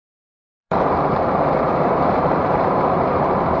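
Silence for about the first second, then steady road and engine noise inside the cabin of a moving car. A loud voice starts speaking near the end.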